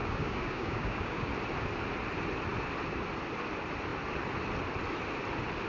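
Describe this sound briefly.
Fast river rapids rushing over rocks, a steady, unbroken sound of white water.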